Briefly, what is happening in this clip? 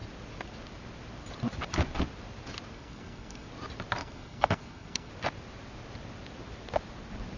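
Scattered small clicks and taps of a soldering iron, wire and LED strip being handled on a desktop cutting mat during bench soldering, over a faint steady room hum. A few isolated ticks come early.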